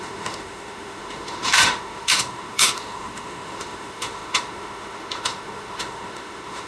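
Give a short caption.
Laptop heatsink and fan assembly being fitted onto the motherboard.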